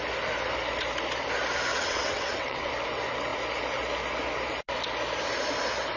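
Steady rushing of a shallow river running over rocks, broken by a very short gap about four and a half seconds in, with a few faint clicks about half a second in.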